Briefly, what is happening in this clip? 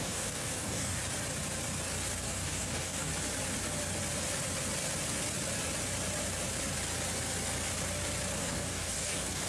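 Tractor engine running steadily under load as a tractor-mounted rotary ditcher's spinning disc cuts through the ditch and throws out soil: a constant heavy drone with a faint wavering tone and no distinct knocks.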